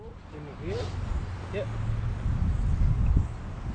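Wind buffeting the microphone in an irregular low rumble, loudest near three seconds in, with a young child's high voice near the start and a man's brief "yep".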